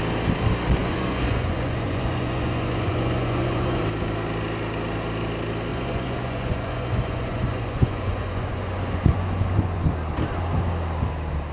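Motorcycle engine running at low, steady revs, a steady low hum that drops in level just after the start.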